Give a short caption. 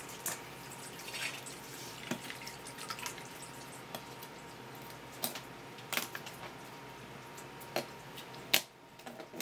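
Kitchen scissors snipping through the shell of a swimming crab's legs, a string of sharp clicks and cracks, over a thin stream of tap water splashing onto a wooden board.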